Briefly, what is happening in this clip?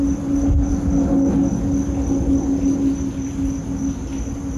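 Insects keep up a steady, rapidly pulsing high trill while a twin-engine jet airliner passes overhead.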